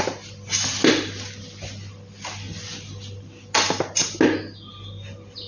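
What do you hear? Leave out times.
Irregular rustles, light knocks and clicks of hands working with food and paper towels on a kitchen counter, over a low steady hum.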